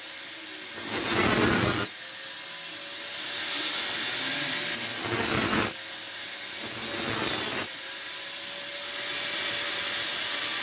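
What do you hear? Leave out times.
Handheld angle grinder running and grinding a metal part.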